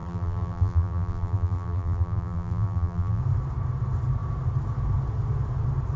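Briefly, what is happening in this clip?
Steady road and engine rumble heard inside the cabin of a car cruising on a highway, deep and even, with a faint steady whine above it.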